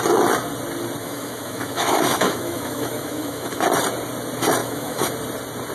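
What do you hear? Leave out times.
Paper towel rustling and crackling softly as it is held up and sliced unsupported with a sharp knife blade, in a series of short, irregular bursts.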